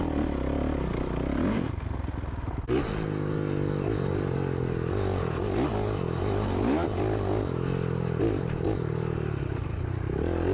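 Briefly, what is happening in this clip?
Dirt bike engine revving up and easing off over and over as it is ridden, its pitch rising and falling through the gears.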